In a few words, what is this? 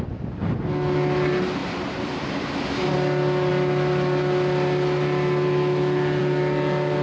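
ship whistle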